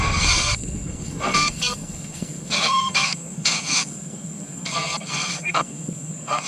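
Ghost-box app on a tablet sweeping through choppy bursts of static and clipped sound fragments, roughly one every half to one second, over a faint steady high whine. Spirit-box output meant to catch spirit voices, which the investigator hears as lots of different voices.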